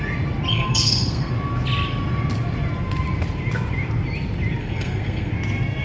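Small birds chirping over and over in short rising notes, over a steady low background rumble. A brief, louder rasping noise comes about a second in, and a weaker one about a second later.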